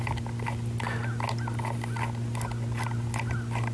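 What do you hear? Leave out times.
Small irregular clicks and ticks of metal-on-metal handling as the screws holding a CVA Apex rifle's fore end are backed out, with short squeaks among them. A steady low hum runs underneath.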